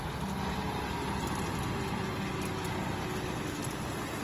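John Deere tractor engine running steadily under load while pulling a twin-rotor rake through mown grass, rowing it up for silage.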